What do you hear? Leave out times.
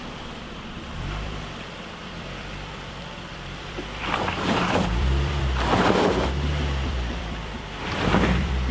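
Range Rover Velar's engine revving in uneven surges as the SUV crawls over deep ruts.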